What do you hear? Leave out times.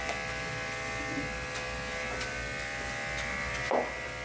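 Electric dog clippers with a 40 blade running steadily, trimming the hair between a dog's paw pads. A few sharp clicks.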